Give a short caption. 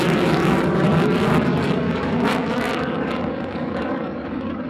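F-35 fighter's single Pratt & Whitney F135 jet engine, loud as the jet climbs away after takeoff.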